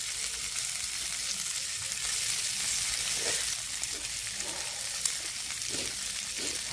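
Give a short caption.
Thick beef short ribs sizzling on a hot iron griddle plate, a steady hiss of fat frying with a few faint ticks.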